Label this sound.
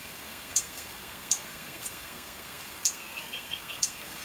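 clicks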